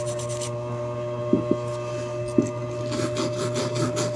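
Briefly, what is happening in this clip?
Toothbrush bristles scrubbing a small metal collar pin with metal polish on a cloth: a few light taps.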